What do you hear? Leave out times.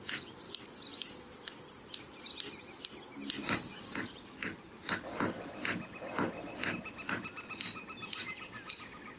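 Hand hammer blows on red-hot steel against an anvil.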